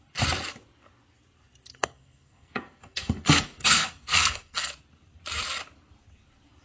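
Cordless impact driver with a square-drive bit run in a series of short bursts, backing out the screws that hold the old ceiling light's box.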